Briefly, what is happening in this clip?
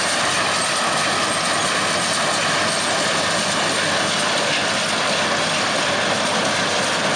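Massey Ferguson 6190 tractor engine running under load while a Welger AP830 small square baler works, its pick-up and plunger mechanism running with a steady mechanical noise.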